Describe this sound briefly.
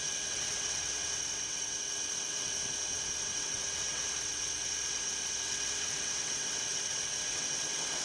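Electric RC helicopter (Align T-Rex 600 ESP) in flight, heard from a camera fixed to its skid frame. The motor and gears whine steadily at several fixed pitches over rotor and drivetrain noise.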